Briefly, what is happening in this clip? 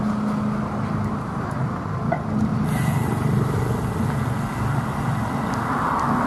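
City street traffic with motorbike engines running steadily, heard from a rider moving along the road.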